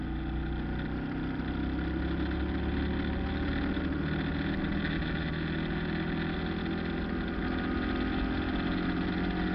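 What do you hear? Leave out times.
Vehicle engine running while driving, its pitch slowly rising and falling with speed, over a steady rushing noise.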